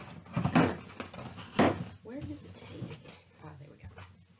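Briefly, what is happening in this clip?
Cardboard box being worked open with a pointed tool along its seam: scraping and rustling of the cardboard.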